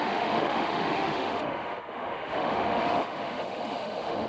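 Ocean surf washing onto a sandy beach, mixed with wind buffeting the microphone: a steady rushing noise that dips briefly about one and a half seconds in.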